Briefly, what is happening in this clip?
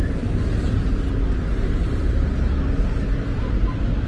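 Street traffic ambience: a steady low rumble of passing cars.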